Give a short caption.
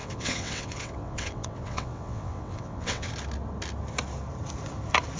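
Scattered small clicks and metallic rattles of screws and tools being picked through and handled on a wooden workbench, with a few sharper knocks, no drill running.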